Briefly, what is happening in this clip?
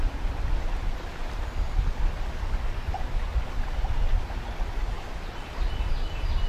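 Steady rush of flowing river water with a heavy, fluctuating low rumble of wind on the microphone.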